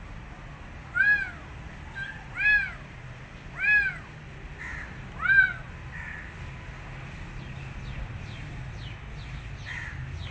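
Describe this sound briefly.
A kitten meowing over and over.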